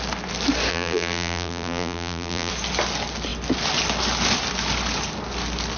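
Plastic bread bag crinkling and rustling as it is handled, with a few small clicks.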